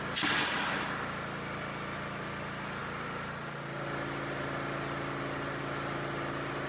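A motor running steadily with a low, even hum, and a single sharp metal clang from the aluminium scaffold about half a second in.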